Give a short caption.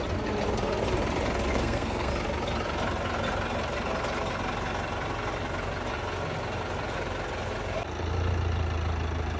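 Mahindra tractor diesel engines running steadily.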